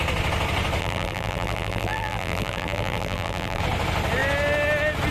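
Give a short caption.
Wooden river boat's engine running steadily, a loud, fast, even pulsing that does not let up.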